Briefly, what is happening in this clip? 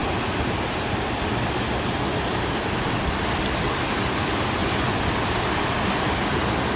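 Rough sea surf: waves breaking and washing on the shore in a continuous wash of noise that swells louder several times as bigger breakers come in.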